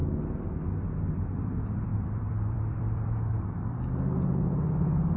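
A motor vehicle engine running with a low, steady drone that rises in pitch and gets slightly louder about four seconds in.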